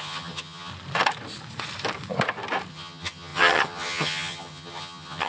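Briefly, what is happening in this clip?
Thin slices of beef tongue sizzling and crackling on the wire grate of a disposable charcoal grill, with irregular sharp pops and the clicks of metal tongs on the grate as the slices are turned.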